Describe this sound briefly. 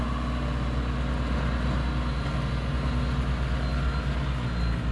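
Heavy diesel construction machinery running steadily.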